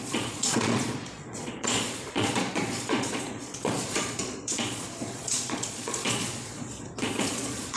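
Hands kneading a soft, oiled potato-and-flour dough in a steel plate: irregular short knocks of the plate and clinks of glass bangles with each stroke, about two a second, the loudest near the end.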